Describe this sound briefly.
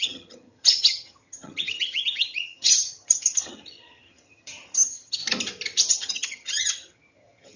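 Kolibri ninja (Van Hasselt's sunbird) singing.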